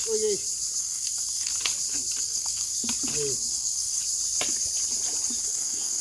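A steady high-pitched chorus of insects, with wet splashes and slaps from hands, fish and water in shallow mud, and a couple of short voice sounds.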